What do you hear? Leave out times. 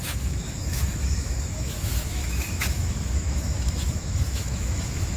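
Outdoor grazing-field ambience: a steady high-pitched insect drone over a low rumble, with several short, sharp tearing sounds scattered through it, fitting water buffalo cropping grass.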